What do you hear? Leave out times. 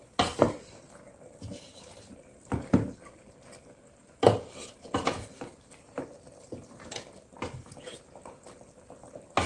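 Wooden spatula stirring chunks of lamb in a metal cooking pot, with irregular knocks and scrapes against the pot's side and bottom.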